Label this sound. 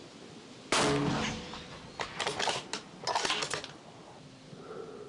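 rifle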